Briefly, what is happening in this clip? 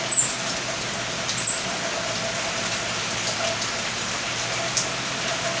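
Steady rain falling.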